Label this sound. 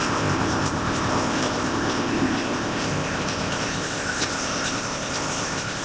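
engine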